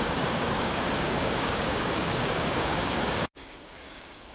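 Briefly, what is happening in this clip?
Steady rush of a creek running, with a few sharp clicks.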